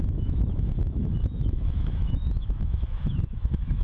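Wind buffeting the camera's microphone: a loud, uneven low rumble that rises and falls. A few faint, short high chirps sit above it.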